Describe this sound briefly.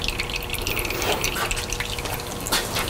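Old motorcycle fork oil trickling and dripping from the upturned fork leg into a plastic measuring jug already holding oil, faint.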